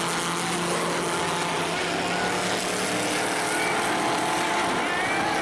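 Race car engines running steadily as the field laps a short oval track, with spectators' voices in the second half.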